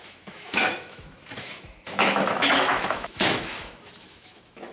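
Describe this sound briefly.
Stainless steel work table being unpacked from its cardboard box: irregular knocks and light metallic clanks from the wire shelf and steel parts being handled.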